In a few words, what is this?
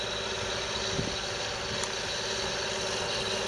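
tractor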